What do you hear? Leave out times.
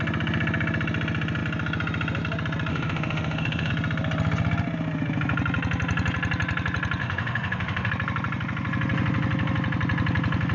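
Single-cylinder diesel engine of a two-wheel hand tractor running steadily under load as it drags a harrow through a flooded rice paddy.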